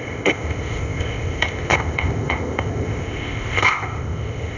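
Bark River Bravo Crusader knife chopping into dry, hard dead wood: about seven sharp chops at uneven spacing, with a quick run of four in the middle.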